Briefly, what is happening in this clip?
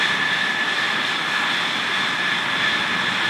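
F-16 fighter jet's turbofan engine running at low taxi power as the jet rolls slowly into the refueling pit: a steady, loud jet rush with a constant high-pitched whine.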